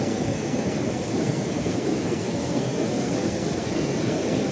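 Steady rush of sea surf breaking on the shore, mixed with wind buffeting the microphone.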